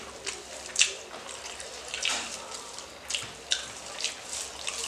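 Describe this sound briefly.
Eating by hand: fingers mixing rice and fish curry on steel plates, making irregular short squishes and clicks.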